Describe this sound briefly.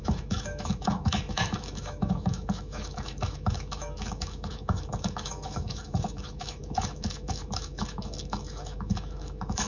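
Rubber spatula mashing and stirring crumbled silken tofu in a stainless steel bowl.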